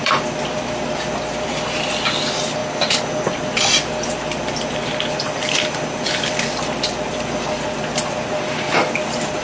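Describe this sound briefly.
Kitchen knife working through a conger eel on a wooden cutting board: quiet wet, slick sounds of the blade and hands on the fish, broken by scattered sharp knocks of the knife on the board, two of them much louder than the rest.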